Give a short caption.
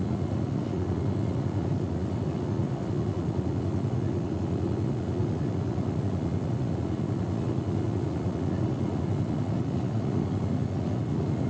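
Mercedes-Benz OM457hLA 12-litre inline-six turbodiesel of an O345 Conecto G articulated bus running with a steady drone.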